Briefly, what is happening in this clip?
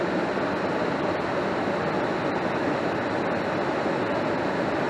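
Goodman 80% single-stage gas furnace running with steady fan and air-rushing noise. It is staying on with the thermostat off, a sign of a stray call for heat on the W thermostat wire.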